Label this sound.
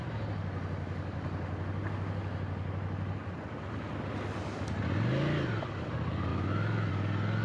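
motorcycle engine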